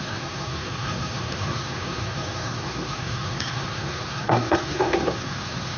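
Sliced onions frying in palm oil in a pan: a steady sizzle, with a few sharp knocks a little before the end.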